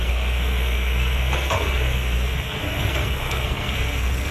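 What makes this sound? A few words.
excavator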